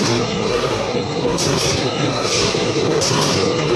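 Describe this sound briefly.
Paper straw forming machine running.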